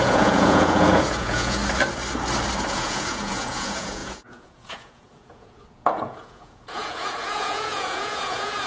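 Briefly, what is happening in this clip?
Drill press running and boring into wood.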